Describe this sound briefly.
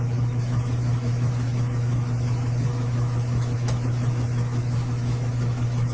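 Washing machine running with a steady, unchanging low motor hum and a few faint ticks.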